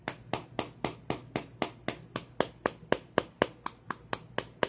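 A tin of Copenhagen Black dip being packed: the can is flicked so its lid taps against a finger again and again, a steady run of sharp taps at about four a second that starts just under half a second in.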